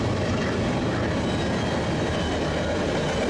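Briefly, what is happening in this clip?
CSX freight train approaching and crossing a railway overpass bridge.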